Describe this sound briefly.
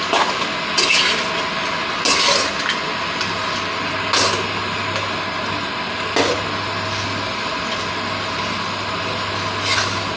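Metal spatula scraping and knocking against a metal kadai as chicken pieces are stirred and fried, with a steady sizzle underneath.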